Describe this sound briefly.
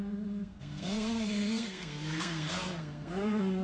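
Off-road racing dirt bikes' engines revving, the pitch rising and dipping again and again.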